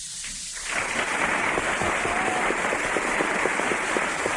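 Studio audience applauding, starting about a second in and holding steady as a dense patter of many hands clapping.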